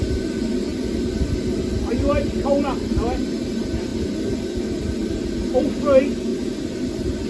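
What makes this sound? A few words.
steam locomotive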